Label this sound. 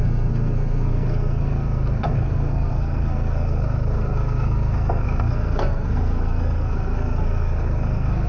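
excavator engine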